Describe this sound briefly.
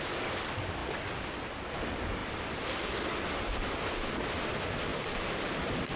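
Sea surf washing on the shore with wind buffeting the microphone, a steady rushing noise.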